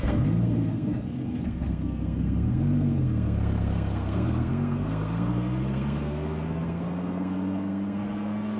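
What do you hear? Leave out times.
A few clicks and a knock.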